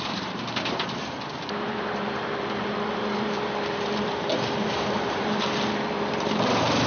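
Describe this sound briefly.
TYM tractor engine running steadily as it works through the fence row, with scattered sharp cracks and knocks.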